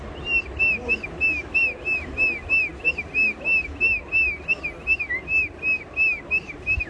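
Pomeranian dog whining in a rapid, regular run of short high-pitched squeaks, about three a second, each rising and falling in pitch. Near the end the squeaks stop and there is a loud bump.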